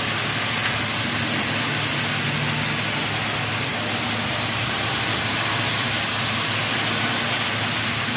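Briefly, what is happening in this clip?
HO scale model trains running on a layout: a steady whirring of small locomotive motors and wheels on the track, with a low hum that shifts slightly in pitch.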